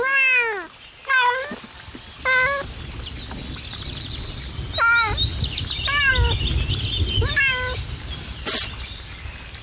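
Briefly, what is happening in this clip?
A kitten meowing over and over.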